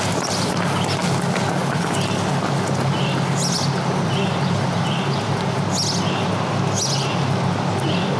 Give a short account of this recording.
Homo Si Teć 2010, international half marathon and other ppls race discipline